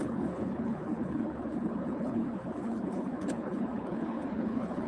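Cabin noise of a Volvo 2.0-litre turbo petrol car cruising at about 100 km/h: a steady low engine drone at around 2,500 rpm under road and tyre noise.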